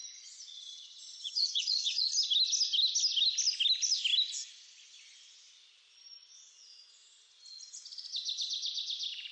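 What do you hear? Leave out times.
Small songbirds singing.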